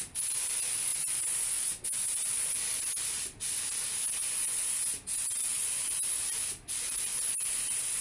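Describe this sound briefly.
Gravity-feed air spray gun hissing as base coat paint is sprayed onto a plastic bumper.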